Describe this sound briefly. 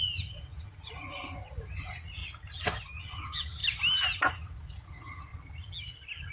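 Several wild birds chirping and calling with short, quick notes, over a low steady rumble.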